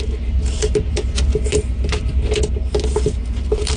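Boiled brown crab being pulled apart by hand: its shell cracking and clicking in an irregular run of sharp snaps as legs and shell pieces are broken off. A steady low hum sits underneath.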